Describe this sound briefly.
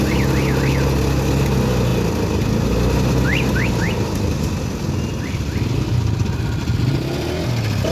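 Sugarcane juice crusher machine running with a steady mechanical hum while cane is fed through its rollers.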